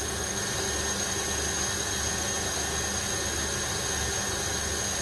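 Electric stand mixer running steadily, beating the eggs and sugar for a sponge-type cake batter: an even whir with a thin high whine over a low hum.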